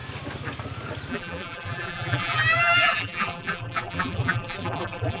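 Ducks quacking: a loud drawn-out call about two and a half seconds in, followed by a quick run of short quacks. A steady low hum runs underneath.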